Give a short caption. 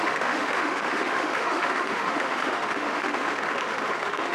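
Large audience applauding: many hands clapping at once.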